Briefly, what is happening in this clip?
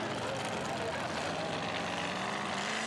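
Lifted mud trucks' engines revving hard, the pitch rising and falling again and again as the trucks plow through mud and water on oversized tires.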